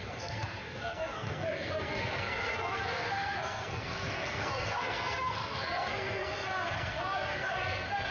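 Basketball game sounds on a hardwood gym floor: the ball dribbling and sneakers squeaking, under overlapping shouts and chatter from players and spectators.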